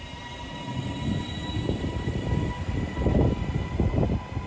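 Northern Class 331 electric multiple unit moving along the platform: a steady whine from its traction equipment over the rumble of wheels on rail.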